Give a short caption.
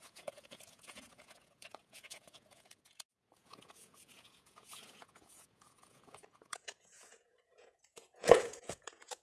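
Hands handling and taking apart the plastic cord-reel assembly of a 1970 vacuum cleaner: scattered clicks, knocks and scrapes of plastic and wire.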